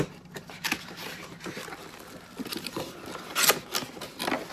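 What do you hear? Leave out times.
Cardboard box being opened and its contents handled.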